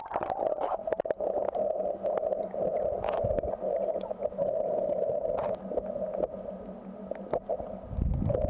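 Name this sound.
underwater ambience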